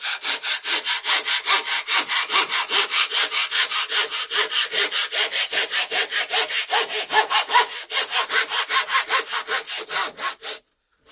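Hand saw cutting the scarf end of a plywood boat plank in quick, even back-and-forth strokes, about five a second. The strokes stop briefly about ten seconds in, then start again.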